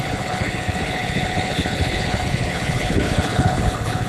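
Street traffic with a low, steady rumble, as motor scooters ride past close by, and a faint steady high whine.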